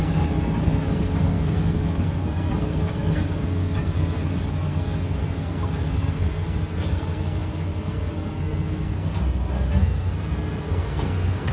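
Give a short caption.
Doosan excavator's diesel engine running.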